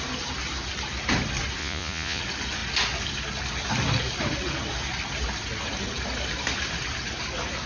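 Log fire burning in an irori sunken hearth, with a few sharp pops of crackling wood over a steady rushing background.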